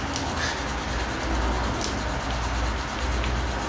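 Black plastic grip of a G1 Megatron toy being hand-polished with a white abrasive sheet, which is taking a thin layer off the plastic to smooth out scratches; a soft, steady rubbing.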